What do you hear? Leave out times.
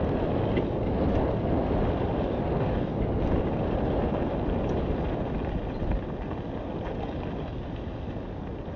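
Mountain bike ridden fast along a dirt singletrack: wind buffeting the camera microphone over the rumble of tyres on the trail.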